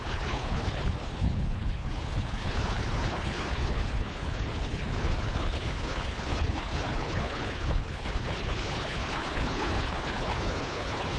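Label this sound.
river rapids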